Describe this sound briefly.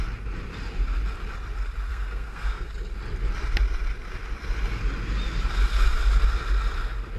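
Wind buffeting the microphone of a camera carried by a skier going downhill, a steady low rumble. Over it.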